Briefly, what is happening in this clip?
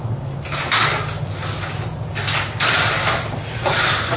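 Inline roller hockey skate wheels rolling and scraping on a concrete floor, with a folding metal walker's legs and wheels knocking and clattering as it is pushed along. Long stretches of steady rolling noise alternate with sharp clacks.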